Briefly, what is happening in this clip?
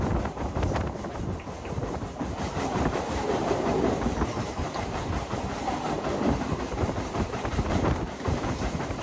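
Mumbai suburban electric local train running at speed, its wheels clattering over the rail joints, heard from the open doorway.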